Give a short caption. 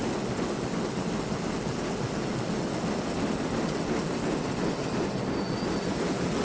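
A steady, loud low rumbling noise with no clear rhythm or pitch.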